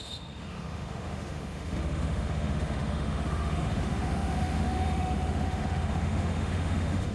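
A road vehicle running, with a low rumble that grows louder about one and a half seconds in and an engine note that rises slowly in pitch.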